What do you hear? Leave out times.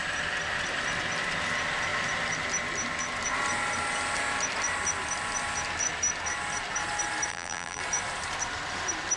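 Model train running along the layout.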